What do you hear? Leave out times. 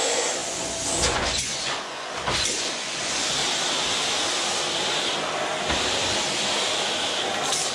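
Electrolux vacuum cleaner running steadily on a wooden floor, a high hissing rush with a faint steady hum under it, changing briefly a dozen or so times as the floor nozzle is pushed back and forth.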